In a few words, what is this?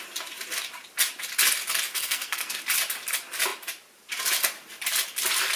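kitchen handling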